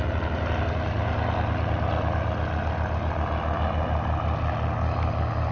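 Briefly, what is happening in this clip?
Robinson R22 Beta helicopter flying past close by: its four-cylinder Lycoming piston engine and two-blade rotor make a steady, beating drone.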